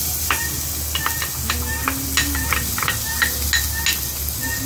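A little cooking oil poured into an aluminium saucepan over an open wood fire, sizzling with a soft hiss and many sharp scattered crackles and pops.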